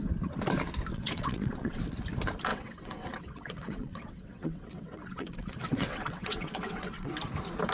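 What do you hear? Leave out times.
Irregular clicks and knocks of a longline and its gear being hauled by hand over the side of a small wooden boat.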